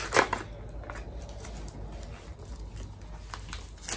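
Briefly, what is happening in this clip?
Brown paper gift wrapping rustling and tearing as a small present is unwrapped by hand.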